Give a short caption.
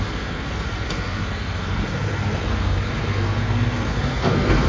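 Mercedes-Benz Actros rear-loader garbage truck running with its compactor working: a steady low engine and hydraulic hum.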